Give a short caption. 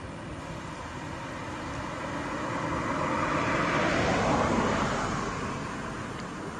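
A vehicle passing by.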